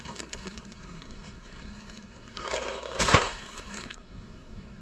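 Rustling, crunching handling noise, with a louder crunching burst about three seconds in.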